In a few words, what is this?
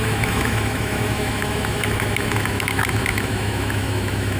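ATV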